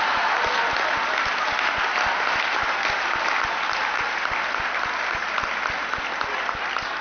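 Large audience applauding after a punchline, dense clapping that gradually thins out and fades, with individual claps standing out as it dies down.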